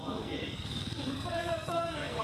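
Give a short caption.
Trials motorcycle engines running at low revs, a steady low rumble under an announcer's voice speaking continuously.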